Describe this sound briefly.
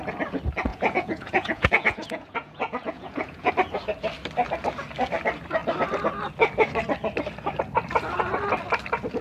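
Chickens clucking.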